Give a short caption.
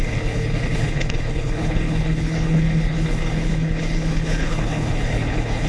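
Sport motorcycle engine heard from the bike itself on a racetrack, over steady wind and road noise.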